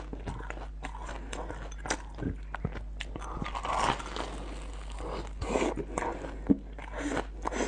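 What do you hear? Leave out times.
Close-up eating sounds of a sugar-coated twisted doughnut: crunchy bites of the crust and chewing, in irregular crackly bursts.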